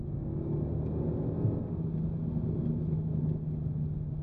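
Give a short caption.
Renault Megane RS250's 2.0-litre turbocharged four-cylinder engine and exhaust running at fairly steady revs under way, heard from inside the cabin along with tyre and road rumble.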